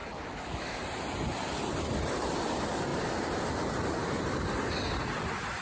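Ocean surf washing onto a sandy beach, with wind buffeting the microphone; the wash swells about two seconds in and eases near the end.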